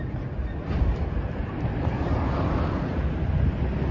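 A medium diesel truck rolling slowly down a gravel drive toward the listener, its engine running low and its tyres crunching on the gravel. The sound grows louder as the truck nears.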